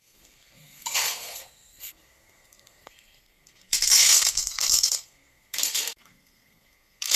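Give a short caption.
Short bursts of crunching and rattling with a few sharp single clicks, from food handled by hand: rice grains ground with a stone pestle in a stone mortar, and snail shells clinking against each other as the heap is handled.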